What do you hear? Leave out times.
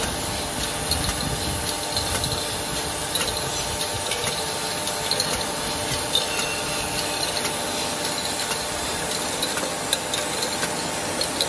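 Aluminium tube latexing machine running steadily: a motor hum with several constant tones and a light rattle of tubes moving through its turret and along the conveyor.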